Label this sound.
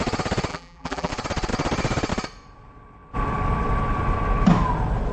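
lathe cutting tool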